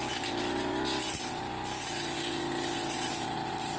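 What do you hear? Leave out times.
Backpack brush cutter's two-stroke engine running at high revs, its pitch wavering up and down as the blade cuts through weeds and brush, with frequent sharp ticks and crackles from the cutting. The operator takes the blade to be dull.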